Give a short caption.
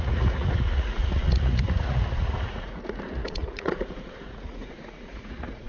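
Wind buffeting the microphone and mountain bike tyres rolling over a dirt trail at speed, with scattered sharp clicks and knocks from the bike.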